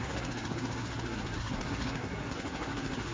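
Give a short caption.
Single-cylinder diesel engine of a công nông two-wheel tractor running under load with a fast, even chugging as it drags its cart through deep mud.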